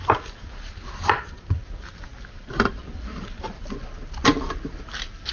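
Large kitchen knife slicing peeled plantain on a wooden chopping board: four sharp knocks of the blade striking the board, roughly one to one and a half seconds apart.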